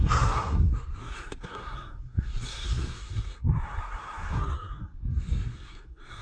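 A man breathing audibly close to the microphone, in and out about once a second, with wind rumbling on the microphone underneath.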